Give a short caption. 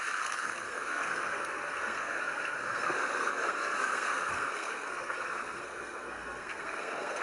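Sea surf at night.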